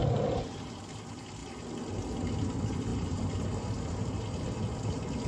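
Midea top-loading washing machine taking in water during its wash cycle: a steady rush of water pouring into the tub. A louder low hum from the machine stops under half a second in.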